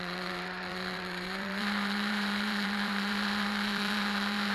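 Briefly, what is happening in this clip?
Wind rushing over the onboard camera's microphone as the Bixler glides.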